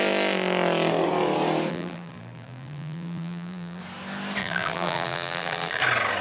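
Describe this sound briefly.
Lancia Delta HF Integrale Group A rally car's turbocharged four-cylinder engine revving hard, its pitch climbing and dropping again and again through the gears.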